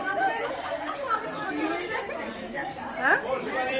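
Chatter: several people talking close by at once, voices overlapping.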